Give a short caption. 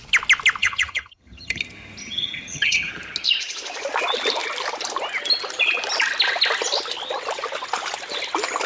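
Birds chirping and trilling.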